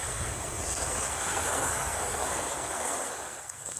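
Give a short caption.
Small sea waves lapping on a rocky shore, with some wind rumble on the microphone.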